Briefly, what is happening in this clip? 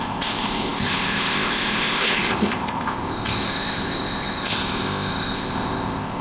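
Textile roll packing machine running, its electric motors humming steadily.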